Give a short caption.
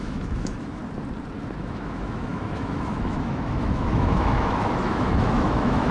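Wind rumbling on the microphone, with a car passing on the street.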